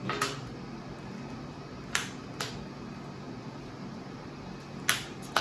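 Sharp clicks and snaps of sleeved trading cards being handled and set down on a playmat, about five in all, the two loudest close together near the end.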